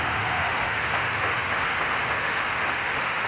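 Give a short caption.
Audience applauding steadily in a theatre, a dense even clapping, with a low steady hum underneath.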